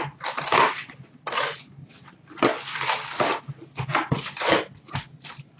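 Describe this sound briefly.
A sealed box of hockey trading cards being torn open and its foil-wrapped packs handled.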